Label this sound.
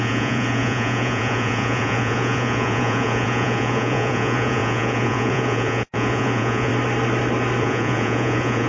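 camera noise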